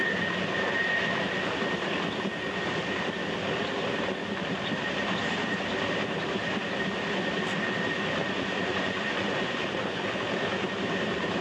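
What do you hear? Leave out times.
Mi-10 flying-crane helicopter hovering close overhead: the loud, steady din of its twin turboshaft engines and large five-blade main rotor, with a thin, steady high whine running through it.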